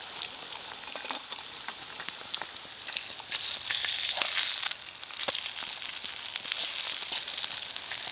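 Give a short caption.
Bacon frying in a small camping frying pan: a steady sizzle with fine crackling spits of fat.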